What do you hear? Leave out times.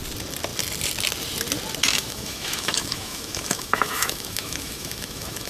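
Wood campfire crackling under oysters grilling in their shells, with scattered sharp clicks and taps of the shells and metal chopsticks.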